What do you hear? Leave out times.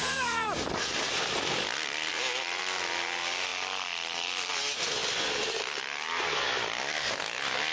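Dirt bike engines revving hard again and again, the pitch rising and falling as the bikes slide through loose sand turns.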